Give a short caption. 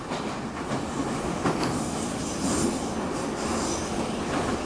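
Moscow Metro train heard from inside the car, running through the tunnel with a steady rumble, a few sharp clacks over rail joints early on, and stretches of high wheel squeal.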